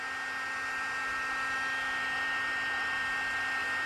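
Electric heat gun running steadily: a constant rush of blown air with a steady high whine from its fan motor.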